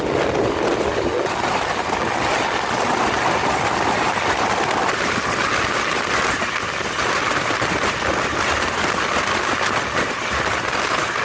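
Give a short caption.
An SETC bus running at highway speed, heard from inside the cabin: a steady rush of engine, tyre and wind noise with constant clattering rattles.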